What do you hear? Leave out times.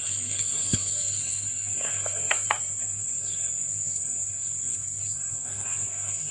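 A steady, high-pitched drone of insects, with a low hum beneath it and a few faint clicks and rustles.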